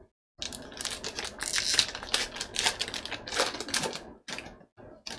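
Wrapper of a 2019 Topps Allen & Ginter baseball card pack torn open and crinkled by hand: a dense run of crackles and rips, ending in a few short rustles.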